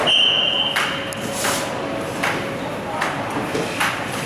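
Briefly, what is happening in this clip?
Voices echoing in a large ice-rink hall.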